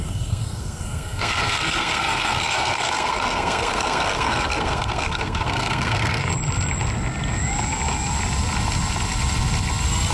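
Twin electric motors and propellers of a Twinstar RC plane, loud from about one and a half seconds in as the plane comes in on the asphalt, then dropping about six and a half seconds in to a quieter whine that rises and falls as it taxis. Wind rumbles on the microphone throughout.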